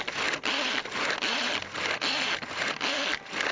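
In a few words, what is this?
food chopper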